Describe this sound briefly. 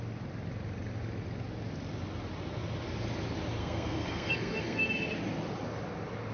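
Road traffic passing close by: a heavy truck and motorcycles with a steady engine rumble, and short horn beeps several times.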